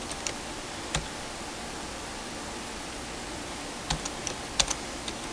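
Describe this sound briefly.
Typing on a computer keyboard.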